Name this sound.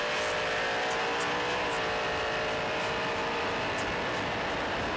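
dragster engine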